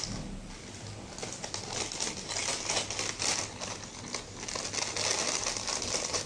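Clear plastic jewellery packets crinkling as hands rummage through them, with small clicks of the pieces inside, growing louder and busier near the end.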